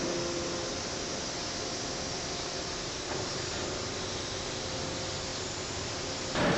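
Electro-hydraulic forging hammer striking a hot workpiece twice, the blows about seven seconds apart, each with a short ring. Loud steady machinery hiss throughout.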